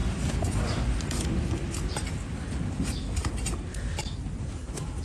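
A broad flat hoof knife shaving horn from a donkey's hoof braced on a wooden block: irregular scraping cuts and clicks, with a sharp click right at the start.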